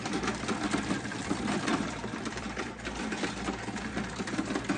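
Ice dispenser running: a steady mechanical whir of its motor with ice cubes clattering out in a rapid stream of small clicks.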